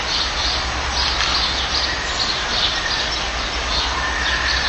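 Outdoor background noise: a steady hiss with faint, high chirps repeating about twice a second, likely birds.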